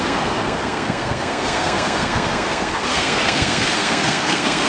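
Ocean surf breaking and washing through the shallows, a steady rush of foaming water, with wind rumbling on the microphone.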